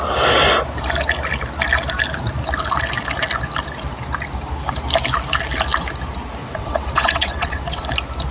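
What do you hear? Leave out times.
Coolant trickling from a bottle's spout into a dirt bike's radiator filler neck, with scattered small drips.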